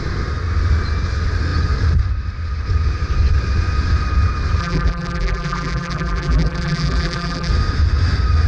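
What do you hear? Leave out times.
Electric motor of a Sodi RSX2 e-kart whining under way, its pitch slowly rising and falling with speed, over a constant low wind rumble on the onboard microphone.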